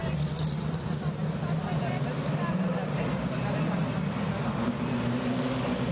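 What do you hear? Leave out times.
Engines of vintage rally cars running at low speed as they pass close by, a steady low hum, with the chatter of a crowd of onlookers over it.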